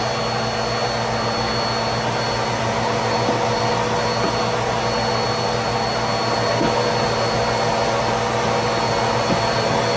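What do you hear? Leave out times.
Upright vacuum cleaner running steadily as it sucks up dog hair and dirt from the floor, with a few sharp clicks along the way.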